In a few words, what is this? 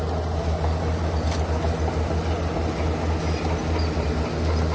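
bulldozer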